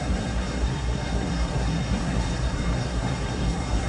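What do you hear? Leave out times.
Amtrak GE P42DC diesel locomotive with its V16 engine running at idle, a steady low pulsing rumble.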